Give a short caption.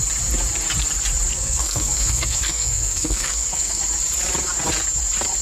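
Steady high-pitched drone of forest insects.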